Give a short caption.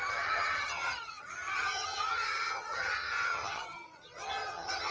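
A group of young children shouting together in chorus, in about four long phrases with short breaks between them.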